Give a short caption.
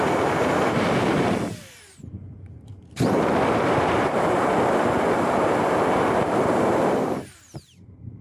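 Cordless drill boring into a metal rod clamped in a bench vise.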